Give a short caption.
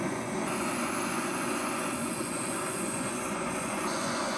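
Gas torch blowing its flame steadily into binchotan charcoal briquettes to light them.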